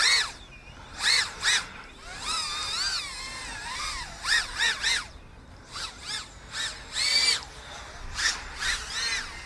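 Eachine Lizard 105S micro racing quadcopter's brushless motors and propellers whining in flight on a 3S battery, the pitch rising and falling with a dozen or so quick throttle blips. A slight vibration can be heard on the accelerations, which the owner suspects comes from flex in the frame's arm joints.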